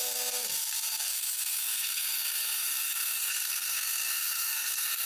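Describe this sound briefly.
Razorcut 45CNC plasma cutter's machine torch cutting steel plate on a Langmuir Crossfire Pro CNC table: a steady hiss from the plasma arc.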